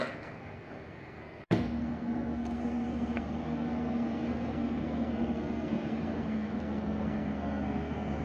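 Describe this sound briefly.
Pickup truck driving over rough ground, rattling and clanking.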